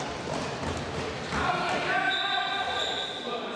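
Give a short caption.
Basketball game: a ball bouncing on the court floor amid players' and onlookers' voices, echoing in a large sports hall.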